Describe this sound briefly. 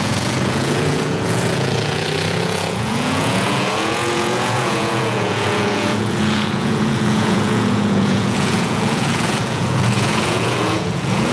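Engines of several full-size demolition derby cars running at once, revving up and down again and again as they drive and manoeuvre.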